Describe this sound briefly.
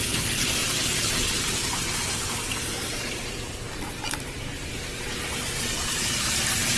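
Water running steadily into an aquaponics flood-and-drain grow bed as it fills toward the standpipe height.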